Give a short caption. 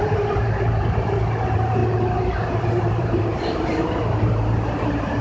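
Kintetsu 6020-series electric train running, heard from inside the cab: a steady low hum under a motor and gear whine that falls slowly in pitch as the train slows into a station.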